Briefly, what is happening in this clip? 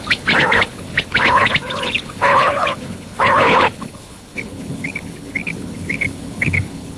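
Recorded common quail calls used as a hunting lure.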